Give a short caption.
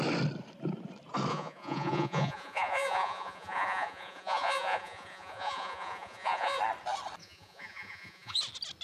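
A lion growling in a series of low grunts.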